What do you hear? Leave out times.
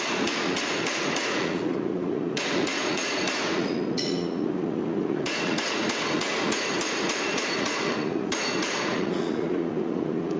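A hand hammer tapping a steel chisel held against red-hot steel on an anvil.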